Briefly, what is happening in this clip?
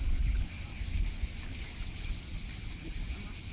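A steady, high, shrill chorus of cicadas singing without a break.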